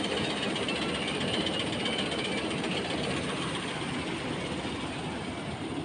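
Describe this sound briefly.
Malkit combine harvester running while it cuts rice, its engine and threshing machinery making a loud, steady mechanical noise.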